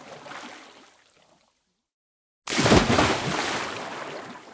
Foley Natural Water Jump Mono
Jump into water (x3)
Gears: Tascam DR-05
beach, body, field-recording, human, jump, jumping, pool, river, sea, splash, splashing, swim, swimming, swimming-pool, water